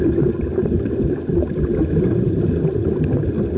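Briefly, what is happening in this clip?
Steady, muffled underwater rumble and bubbling, recorded by a camera under water, while air streams up in bubbles from the air-fed sea-walking helmets and their hoses.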